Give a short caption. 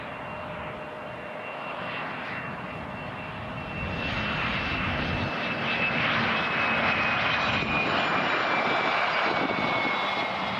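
Embraer ERJ-145 regional jet's twin Rolls-Royce AE 3007 turbofans during landing: a high whine over a rushing roar.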